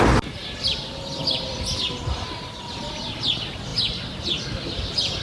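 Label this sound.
wind, birds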